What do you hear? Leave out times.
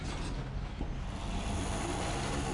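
Metal cup and tools clinking and knocking in a stainless steel sink.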